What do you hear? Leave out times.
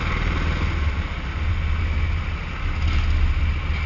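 Rental go-kart engine heard from a camera mounted on the kart.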